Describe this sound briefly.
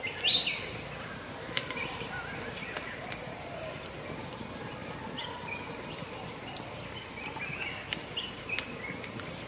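Forest birds calling: short high chirps at irregular intervals and other brief calls, over a faint steady outdoor background, with a few sharp clicks.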